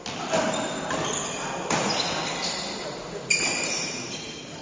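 Badminton rally: sharp racket strikes on a shuttlecock, several over a few seconds, echoing in a large hall, with players' voices.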